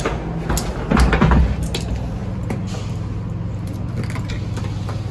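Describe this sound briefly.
Handling noise from a hard-shell carry-on suitcase: clicks and knocks of its telescoping handle and shell, over a steady low hum.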